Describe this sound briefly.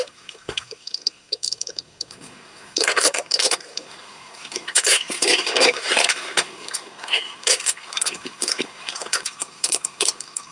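Irregular clicks and clinks of plastic modular circuit breakers and a distribution block being handled and fitted onto a steel DIN rail, with a screwdriver working the terminal screws.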